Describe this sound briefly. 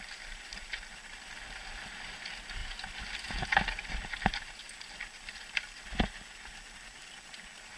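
Mountain bike rolling down a dry dirt trail, with a steady hiss of tyre and trail noise broken by a handful of sharp knocks and rattles of the bike as it hits bumps.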